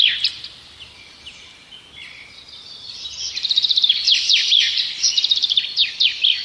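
A songbird singing in two long phrases of rapid trills and quick downward-sliding whistles, the first at the start and the second from about two seconds in until near the end.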